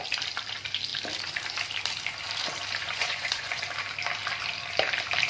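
Mutton koftas sizzling in hot oil in a frying pan, with a few knocks of a slotted spoon against the pan as the koftas are lifted out.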